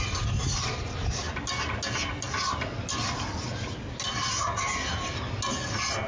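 A metal spoon stirring and scraping inside a cooking pot as boiled lentils (dal) are mixed into the spices, with irregular scrapes and clinks against the pot.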